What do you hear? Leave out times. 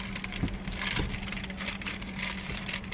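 Idling car engine inside the cabin, a steady low hum, under rustling and small clicks of things being handled in the driver's seat.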